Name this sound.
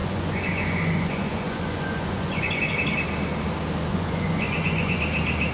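bird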